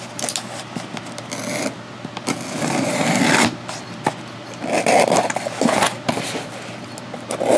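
A cardboard shipping box being handled and shifted on a desk: rustling scrapes of cardboard, one building up over about a second midway, with a few light knocks and taps.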